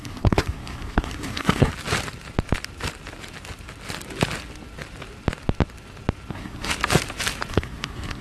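Handling noise close to the microphone: irregular sharp clicks and knocks, some in quick pairs, with soft rustling between them, as a phone that is still showing a black picture is touched and moved.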